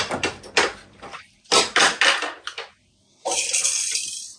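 Hard plastic parts of a ring-light kit clicking and clattering as they are handled, with two sharp knocks about two seconds in and a stretch of hissing rustle near the end.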